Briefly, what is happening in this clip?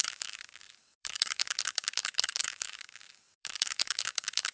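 An aerosol can being shaken, its metal mixing ball rattling rapidly against the inside of the can. The shaking comes in three bursts.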